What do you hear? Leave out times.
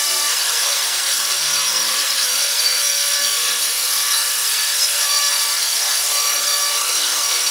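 E-flite Blade SR electric RC helicopter hovering with a steady high whine from its motor and rotor blades.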